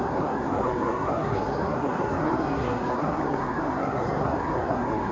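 Outdoor nature ambience: a faint, steady rushing hiss with scattered high, short bird chirps and whistles over it.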